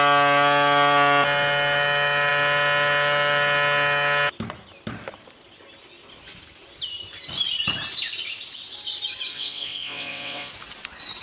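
Small 12-volt DC refrigeration compressor of a homemade mini air conditioner starting up: a whine that rises and then settles into a loud steady hum, which cuts off abruptly about four and a half seconds in. A run of high chirps follows a few seconds later.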